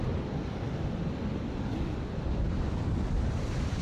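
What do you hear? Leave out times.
Ocean surf washing onto the beach, with wind buffeting the microphone and a steady low rumble throughout.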